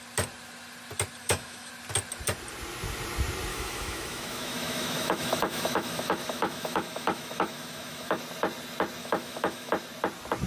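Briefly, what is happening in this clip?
Paintless dent repair tools striking the panel: a slide hammer jerking on glued pull tabs and a hammer tapping down through a knockdown tool, in quick runs of sharp taps and spaced single strikes.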